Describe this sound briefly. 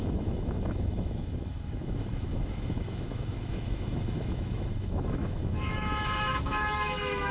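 Steady low rumble of a vehicle driving along a winding mountain road, with a vehicle horn sounding.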